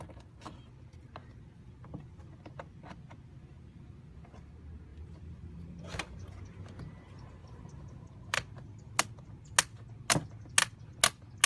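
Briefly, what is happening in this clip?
Hands working a door projector light into its hole in a plastic car door trim panel: scattered light clicks and knocks.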